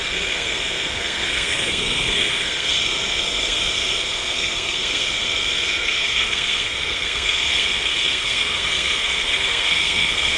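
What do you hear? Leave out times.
Wind rushing steadily over a skydiver's helmet-mounted camera and its microphone during the descent, a loud, even noise that swells slightly now and then.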